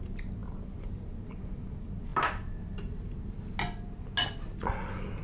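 A few separate clicks and ringing metallic clinks of a fork against an opened tin of sprats. Near the end comes a soft rustle of bread being broken by hand.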